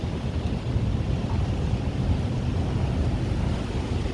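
Typhoon wind blowing steadily and buffeting the microphone, a continuous low whooshing howl.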